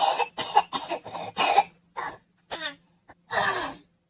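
A person coughing in a fit: about five harsh coughs in quick succession, then a few more spaced-out coughs, with a longer one near the end.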